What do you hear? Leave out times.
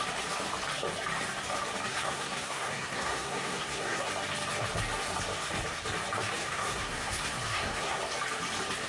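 Steady rush of a jet of water pouring and splashing into an inflatable paddling pool as it fills.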